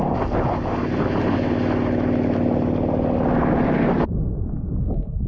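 Tow boat's engine droning steadily under the rush of wind and spray from a wakeboard at speed. About four seconds in, the high end cuts off suddenly and the sound turns to a muffled, churning low rush as the camera goes into the water.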